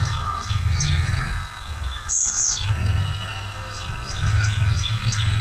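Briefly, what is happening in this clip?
Birds chirping and calling over and over, short high chirps, many of them sweeping downward, over a steady low rumble.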